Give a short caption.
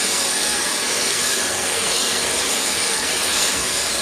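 Steady loud jet-turbine noise with a high whine.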